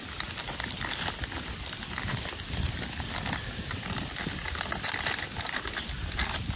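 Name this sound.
groundbait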